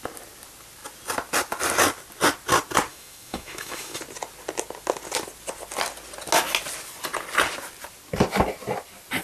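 Scissors cutting the packing tape on a cardboard mailer box, then the box being worked open, with irregular scrapes, rustles and clicks of cardboard. The loudest is one sharp snap about six and a half seconds in.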